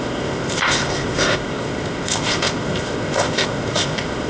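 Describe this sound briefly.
Kitchen knife chopping raw shrimp on a plastic cutting board.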